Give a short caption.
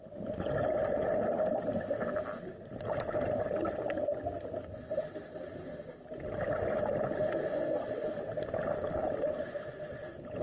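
Scuba diver's regulator breathing underwater.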